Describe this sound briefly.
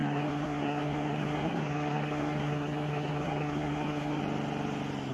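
Off-road 4x4 pickup engines straining through deep snow, in a run of clips that cut from one truck to the next.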